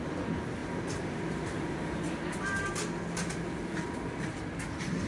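Interior of a moving TTC Flexity Outlook low-floor streetcar: a steady running rumble with a low motor hum and scattered light clicks and rattles. A brief beep sounds about halfway through.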